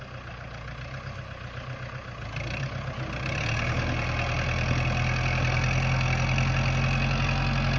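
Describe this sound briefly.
Kubota tractor's diesel engine running steadily under load as it pulls a cassava stem-cutting planter through tilled soil.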